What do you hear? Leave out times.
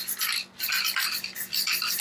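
Aerosol spray can worked with a trigger handle, giving many short hissing bursts of spray in quick succession.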